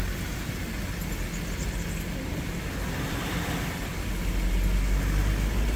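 Steady low rumble of a vehicle travelling along a highway, heard from inside the cabin, growing a little louder near the end.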